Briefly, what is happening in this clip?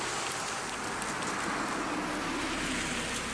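Road traffic passing over the crossing.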